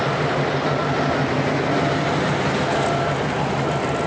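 Cars running on a street: a steady low engine hum under general traffic noise.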